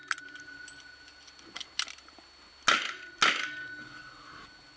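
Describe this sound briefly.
Smith & Wesson 610 revolver firing in rapid strings.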